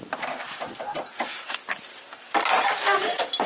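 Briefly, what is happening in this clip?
A steel flat pry bar working a nail out of a wooden deck joist: scattered scrapes and clicks of the bar on wood and nail.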